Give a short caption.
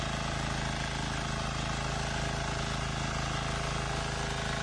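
Texas Alligator 9DPE power weeder's engine running steadily at a constant speed as its rotor churns through a flooded paddy field.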